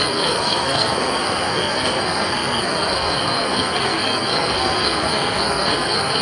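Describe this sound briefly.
Insects chirping in a fast, even run of pulses that pauses now and then, over a steady background hiss.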